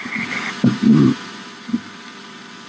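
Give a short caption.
Steady low electrical hum inside a police patrol car.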